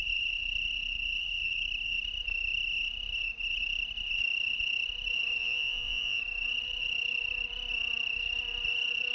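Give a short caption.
Insects buzzing.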